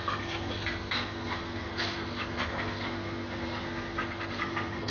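Dog panting: short, irregular breathy rasps over a steady low hum.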